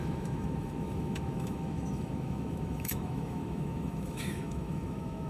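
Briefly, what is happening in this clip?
Airbus A320 cabin noise while taxiing: a steady low rumble from its IAE V2500 engines at idle.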